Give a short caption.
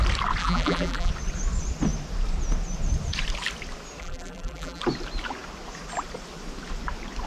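Wind rumbling on the microphone over small water lapping and clicking against the stony loch shore.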